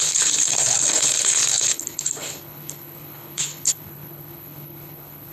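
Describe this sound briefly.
A metal spoon scraping and spreading oil over the non-stick plates of an electric sandwich toaster.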